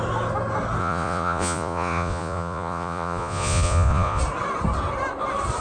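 A large flock of white laying hens clucking, many calls overlapping continuously.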